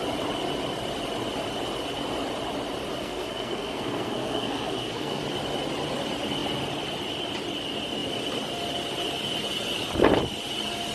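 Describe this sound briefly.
Steady drone of a ship's engine room.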